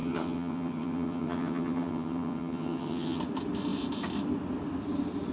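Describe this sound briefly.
TIG welding on steel: a steady hum and hiss from the welding arc.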